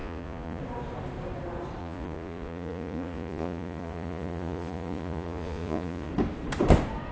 trainstation atmopheric+door 001
train doors + general platform sound
door-sound, field-recording, platform, rail, railway, railway-station, station, train, trains